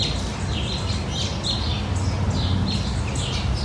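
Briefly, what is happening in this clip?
Small backyard songbirds chirping.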